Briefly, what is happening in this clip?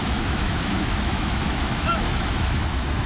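Fast mountain stream rushing over rocks and boulders in a steady, loud roar of white water.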